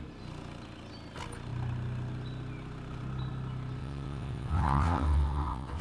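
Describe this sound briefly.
2024 Porsche Macan's turbocharged 2.0-litre four-cylinder engine heard at the dual exhaust tips.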